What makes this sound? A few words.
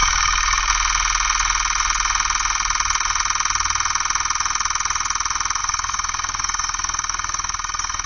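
camera shutter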